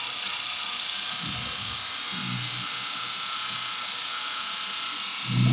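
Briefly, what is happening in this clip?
Bathroom tap running, a steady hiss of water.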